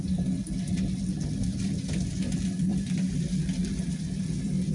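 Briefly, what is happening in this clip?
Whole lamb sizzling on an iron grill over hot wood embers: a steady hiss with many fine crackles, over a steady low hum.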